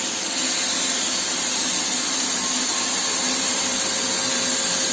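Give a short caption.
Bosch PFS 5000 E paint sprayer running steadily: an even, loud air hiss with a constant motor hum as it sprays paint onto a wall.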